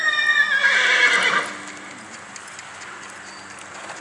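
A horse whinnying: one loud neigh about a second and a half long, starting high and dropping in pitch as it ends.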